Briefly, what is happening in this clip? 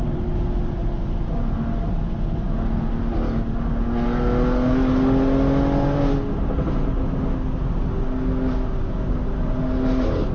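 BMW F80 M3's twin-turbo inline-six through a straight-piped M Performance exhaust with secondary cat delete, heard from inside the cabin while driving.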